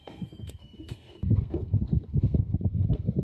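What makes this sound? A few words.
wind noise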